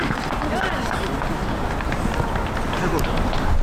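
Outdoor football pitch sound: faint voices of young players calling across the field, with scattered light knocks. A low rumble comes in near the end.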